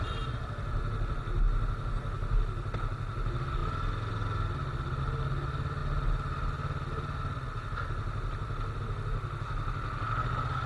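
Yamaha R3's parallel-twin engine running at low revs as the motorcycle rolls slowly, the pitch rising and falling slightly with the throttle, with the radiator cooling fan switched on.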